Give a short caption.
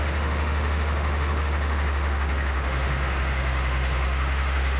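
Caterpillar D6 9U crawler dozer's diesel engine running loud and steady while the machine works.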